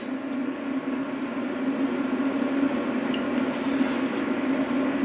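Large stainless-steel pot of coconut chicken curry simmering on the stove over a steady low hum, with a brief click near the end.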